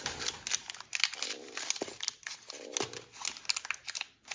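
Plastic packaging of a toy blind bag crinkling and crackling irregularly as it is handled.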